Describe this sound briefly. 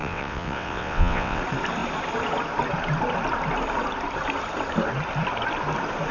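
Underwater ambience picked up through a camera housing: a steady crackling hiss.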